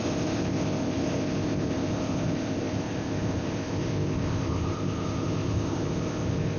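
Three-axis CNC machining center (UDM-2216) running with no cutting, a steady hum with several steady tones over a low rumble.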